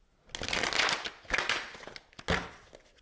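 A deck of oracle cards being shuffled by hand. A long burst of shuffling starts about half a second in, followed by two shorter ones.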